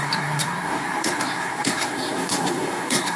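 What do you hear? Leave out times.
Thick butcher knife chopping down through the hard-scaled back of a small alligator gar and into the wooden board beneath.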